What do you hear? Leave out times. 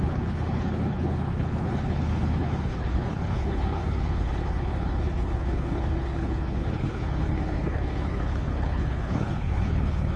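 Motorcycle engine running steadily at cruising speed, heard from the handlebars with wind rushing over the microphone.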